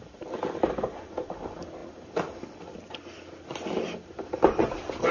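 Hands handling a snug-fitting cardboard product box, the cardboard rubbing and scraping with scattered light taps and clicks, busier in the last couple of seconds as the tight lid is worked loose.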